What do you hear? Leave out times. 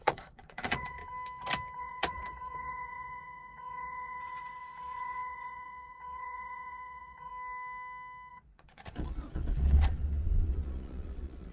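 Keys clicking into the ignition of a 2002 Chrysler Sebring Limited Convertible.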